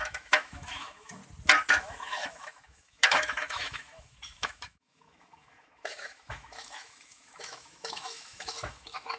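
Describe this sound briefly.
A long metal ladle stirring chunks of beef and tomato in a large aluminium cooking pot, clanking and scraping against the pot in quick repeated strikes.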